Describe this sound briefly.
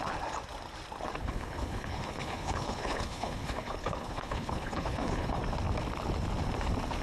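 Mountain bike descending a rocky, leaf-covered trail: tyres crunching and clattering over stones, with knocks and rattles from the bike throughout.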